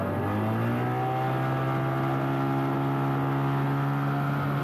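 Outboard motor on a long wooden boat speeding up. Its pitch rises over about the first second, then it runs steady at speed.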